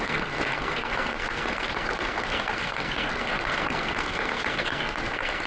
inside the ranga shankar theatre during the attakkalari festival - here: applaus after a performance
international city scapes - social ambiences, art spaces and topographic field recordings
Bengaluru, Karnataka, India, 15 February 2011